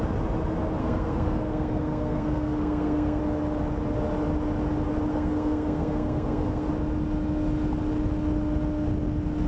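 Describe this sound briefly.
Kawasaki ZX-25R's 249 cc inline-four running at a steady high cruise through an SP Tadao aftermarket exhaust.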